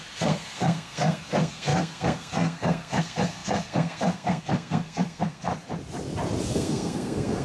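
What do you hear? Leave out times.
Steam locomotives. First comes loud steam hissing.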